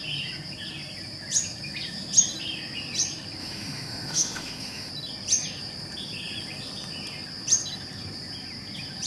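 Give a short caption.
Outdoor natural ambience: a steady high-pitched insect drone.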